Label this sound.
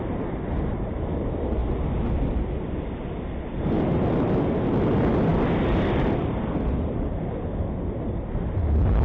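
wind noise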